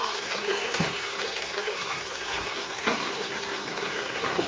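Breaded pockets deep-frying in the hot oil of an electric deep fryer: a steady bubbling sizzle, with a couple of faint knocks about one and three seconds in.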